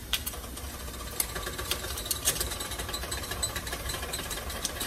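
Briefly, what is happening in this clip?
A pot of chicken broth boiling, heard faintly as irregular small pops and ticks, over a low steady hum.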